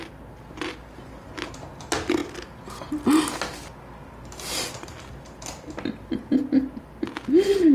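A person biting and chewing a raw carrot: irregular crisp crunches, with a few short low hums near the end.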